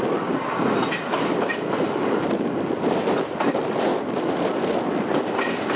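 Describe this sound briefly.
Historic electric streetcar running along its steel rails at a steady pace: a continuous rolling rumble from the wheels, with frequent irregular clicks and clacks as they pass over the track.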